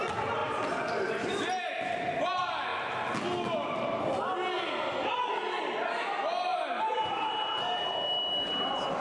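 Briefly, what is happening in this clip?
Live game sound from a pickup-style basketball game in an echoing gym: players' and onlookers' voices calling out over a basketball bouncing on the hardwood.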